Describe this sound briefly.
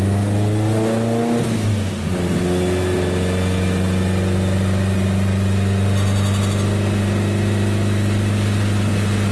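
Turbocharged Acura Integra engine running on a chassis dyno.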